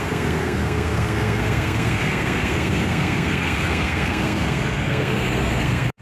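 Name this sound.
road traffic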